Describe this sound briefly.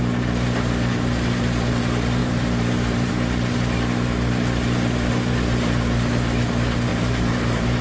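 Chopped corn silage blown up the fill pipe by the silo blower, pouring onto the pile inside the silo: a steady rushing hiss over a steady low mechanical drone.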